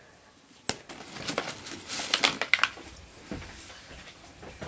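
Kitchen handling sounds: two sharp clicks, then a stretch of crinkling from a foil packet being handled and poured over a metal bowl of flour, fading to light handling noise near the end.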